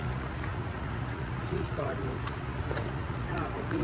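A person eating popcorn: a few faint crunches and short hummed voice sounds while chewing, over a steady low hum.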